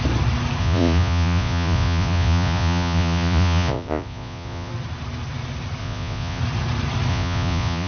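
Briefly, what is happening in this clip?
Pork, carrot and potato empanada filling cooking in a pan on the stove: a steady hiss over a low hum.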